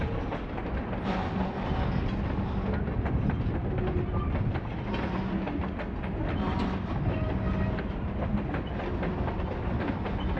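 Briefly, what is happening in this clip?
Freight train of covered hoppers and boxcars rolling past, its wheels clicking over the rail joints in a steady clickety-clack.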